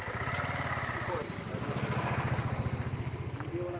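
A motor vehicle engine running close by with a fast, even pulse, a little louder around the middle, with voices faintly over it.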